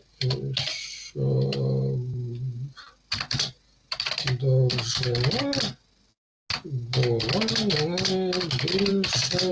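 Typing on a computer keyboard in quick runs of key clicks, with a voice speaking over it in stretches.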